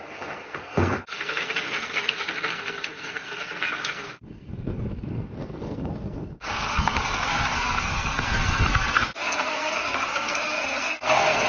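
Small tracked robot running on its electric drive motors and tracks, first climbing steps, then driving through shallow water with water swishing around it. The sound changes abruptly several times, and the last few seconds are the loudest.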